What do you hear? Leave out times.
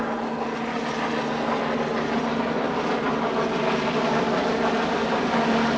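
Helicopter circling low overhead.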